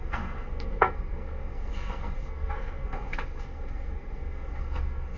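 A single sharp knock about a second in, with a few faint short scattered sounds over a steady low hum.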